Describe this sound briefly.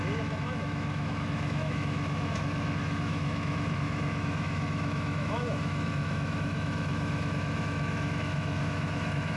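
Off-road 4x4 engine held at steady high revs, a continuous drone with no breaks, while pulling a stuck vehicle through mud on a tow line.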